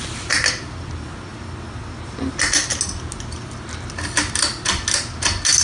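Hampton Bay Landmark 52-inch ceiling fan running with a low steady hum, under a series of sharp clicks and taps that come closer together in the last two seconds.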